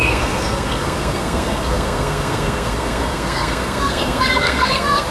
Tyrsovy sady, Pardubice, Česko - Tyrsovy sady
Recorded as part of the graduation work on sound perception.
17 April 2017, 13:00